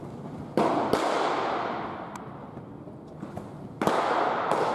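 Pitched baseballs smacking into catchers' mitts, two loud pops echoing through an indoor bullpen and dying away slowly, with a few lighter smacks between them.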